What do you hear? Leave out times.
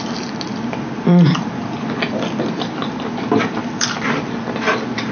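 A person chewing a mouthful of pepperoni pizza close to the microphone: soft wet mouth clicks and smacks.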